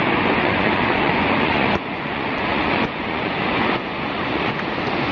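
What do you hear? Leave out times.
Steady, loud rushing of a waterfall, a cascade dropping through a chain of small pools into a white-water mountain stream in a rocky gorge.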